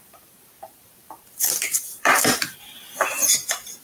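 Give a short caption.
Thin MDF craft panels knocking, clacking and scraping against each other and the tabletop as they are handled and their tabbed edges fitted together.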